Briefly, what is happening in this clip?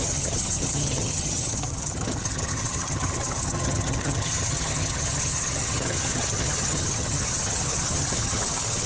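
Bicycle ridden over a bumpy dirt track: steady tyre noise with the bike rattling and clicking over bumps. Wind rumbles on the microphone throughout.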